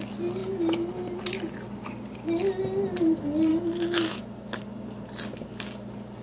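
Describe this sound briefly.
A person chewing pizza, with irregular mouth clicks and smacks.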